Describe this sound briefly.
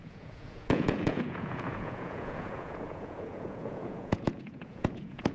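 A 500 g consumer firework cake (Epic Fireworks 'Victory', 18 shots) firing shell after shell: sharp reports of mortar tubes lifting and shells breaking, some single and some in quick clusters.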